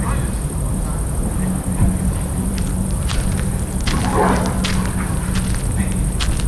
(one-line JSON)
{"title": "sonopoetic path, Maribor, Slovenia - walking poems", "date": "2012-08-25 21:18:00", "description": "walking poems, Mestni park, under maple", "latitude": "46.57", "longitude": "15.65", "altitude": "289", "timezone": "Europe/Ljubljana"}